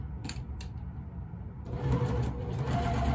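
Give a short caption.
A few separate light clicks.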